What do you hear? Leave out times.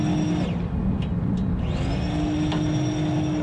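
F-35A Lightning II jet running on the ground at idle: a steady high whine over a low rumble.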